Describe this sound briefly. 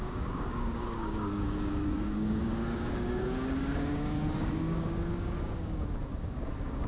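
Rotax 125 Junior Max Evo kart engine, a 125 cc single-cylinder two-stroke, at full throttle on a lap.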